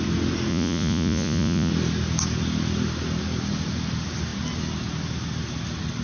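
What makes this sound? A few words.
vehicle engine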